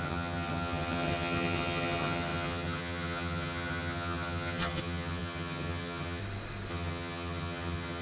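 Hot-meal vending machine humming steadily with a faint high whine, then a single sharp click about four and a half seconds in as its collection flap snaps shut behind the tray being pulled out; the whine stops at the click.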